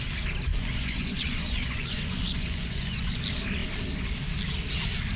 Kirchmöser Ost - starlings /w air traffic noise
many Starlings gathering in the trees around, unfortunately I've missed the moment a minute later, when they all flew away in one great rush. Constant rumble of aircraft on this Sunday afternoon in early autumn.
(Sony PCM D50, Primo EM172)
Brandenburg, Deutschland, 25 September 2022, ~13:00